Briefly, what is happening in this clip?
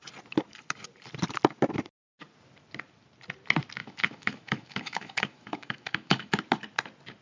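Fork stirring and mashing soft tallow soap paste with water in a plastic tub: wet squishing with clicks and scrapes of the fork against the tub.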